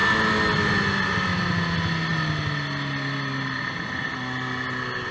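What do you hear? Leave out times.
Sport motorcycle engine heard from on board at speed, with wind rushing past.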